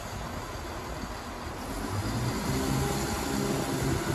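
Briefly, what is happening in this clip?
Diesel multiple-unit train engines running at a station platform.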